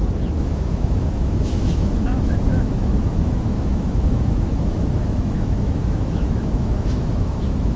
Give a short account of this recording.
cold and windy afternoon (-10 degrees celsius), people busy with kites, promenaders and the sound of motorway a100 in the background